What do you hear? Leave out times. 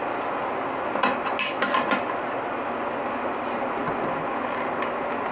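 Scattered metallic clicks and clinks of a box-end wrench working the bolt of a crankshaft straightener as it is tightened to bend a lawnmower crankshaft back straight, over a steady background noise.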